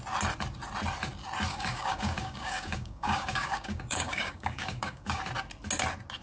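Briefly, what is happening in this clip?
A utensil stirring or whisking milk and melting chocolate in a metal saucepan, scraping the pan in quick repeated strokes.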